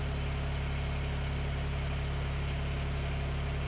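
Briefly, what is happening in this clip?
Mahindra eMax 20S HST compact tractor's diesel engine running steadily.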